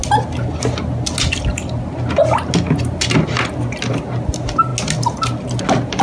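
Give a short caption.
Water splashing in a plastic kiddie pool.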